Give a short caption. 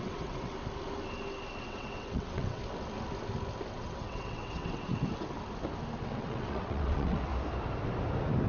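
Subaru Legacy Touring Wagon 2.5i's EJ25 flat-four engine revved with no load, its speed rising slowly and held high.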